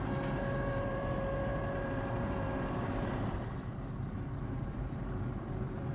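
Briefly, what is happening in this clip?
ASV RT-40 compact track loader's diesel engine running under load, heard from inside the operator's cab, with a hydraulic whine that comes and goes and a few rattles and knocks from the machine.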